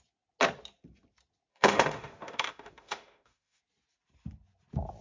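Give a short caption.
Handling noise from unboxing a tablet and its packaging.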